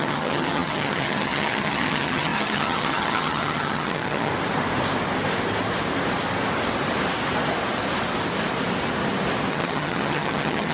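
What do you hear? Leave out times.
Aquarama Stargate S7 rollover car wash in its brush-wash stage.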